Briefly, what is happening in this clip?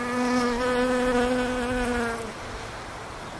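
Bees buzzing in a steady hum.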